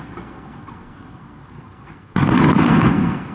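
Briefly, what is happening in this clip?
Fireworks display.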